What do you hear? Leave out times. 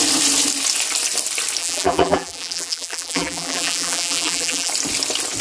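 Peeled garlic cloves hitting hot mustard oil in a frying pan: the oil sizzles up at once and keeps crackling as the cloves are stirred with a wooden spatula.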